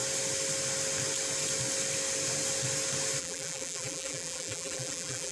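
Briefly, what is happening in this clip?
A steady hum and hiss with a faint held tone, like a running appliance, under a few faint soft taps of fingers patting rice-flour dough flat on a banana leaf.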